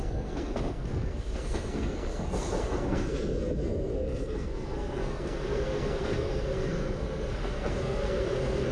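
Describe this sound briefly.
Norokko sightseeing train running along the line, heard from aboard: a steady rumble of wheels on the rails, with a faint rhythmic clatter.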